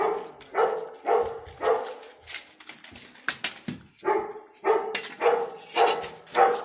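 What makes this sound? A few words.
dog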